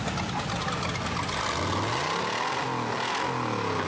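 Car engine idling, then revved up about two seconds in and dropping back down near the end; the sound cuts off suddenly.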